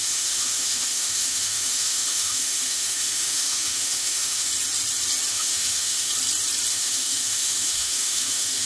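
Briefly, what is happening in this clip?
Tap running steadily into a bathroom sink.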